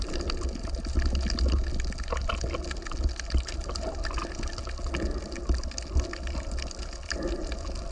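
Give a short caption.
Sea water sloshing and gushing, with a steady low rumble and many small clicks.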